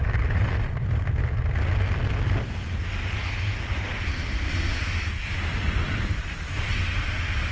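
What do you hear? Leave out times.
Freefall wind rushing over a head-mounted camera's microphone.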